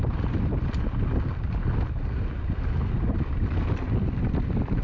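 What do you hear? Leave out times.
Wind roaring on an action camera's microphone while a mountain bike descends fast over loose, bumpy dirt, with tyre rumble and many short knocks and rattles from the bike.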